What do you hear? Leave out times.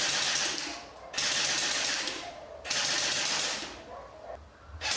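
Crosman Game Face GF460 airsoft rifle, a metal-gearbox electric gun, firing at a target.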